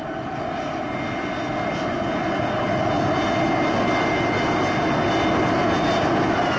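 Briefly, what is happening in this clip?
Airliner engines running.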